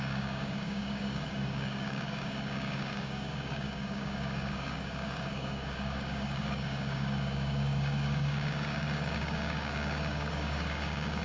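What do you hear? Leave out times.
Single-engine light aircraft's piston engine and propeller droning steadily in cruise, heard inside the cabin.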